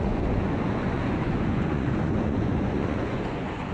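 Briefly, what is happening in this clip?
Ocean surf washing in and fizzing over shallow sand, a steady rush with wind buffeting the microphone.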